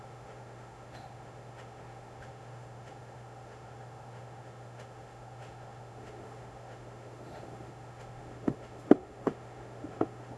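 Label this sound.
camera handling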